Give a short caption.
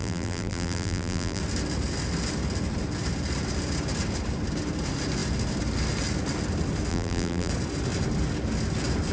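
Steady rushing noise with a low rumble inside a moving passenger cable car cabin, open at the side, as it travels along its cable across the valley.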